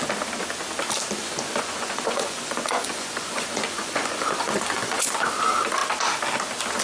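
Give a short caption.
Hard plastic parts of a Pororo toy vacuum cleaner being handled: irregular clicks, taps and light rattles as the clear plastic tube and hose handle are fitted and the body is touched.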